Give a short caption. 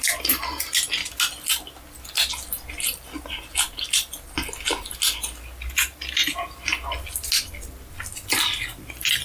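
Messy open-mouthed chewing of fufu and egusi soup.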